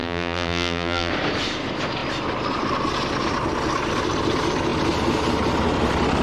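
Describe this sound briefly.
Class 47 diesel locomotive passing under power with a train of coaches.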